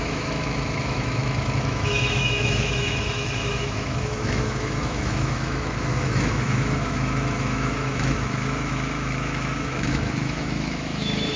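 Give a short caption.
Small portable petrol generator running steadily under load, powering an airless paint sprayer.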